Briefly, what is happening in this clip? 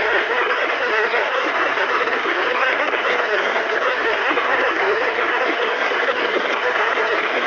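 Large audience applauding steadily and densely.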